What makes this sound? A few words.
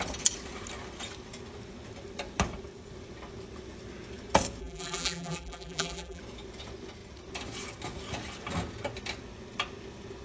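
stirring pan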